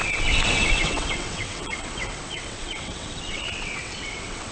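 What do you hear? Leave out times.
Birds singing in woodland.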